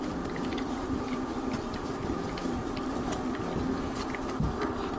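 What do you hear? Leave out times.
Four-week-old bullmastiff puppies eating soft puppy food from a bowl: scattered small smacks and clicks of chewing and lapping.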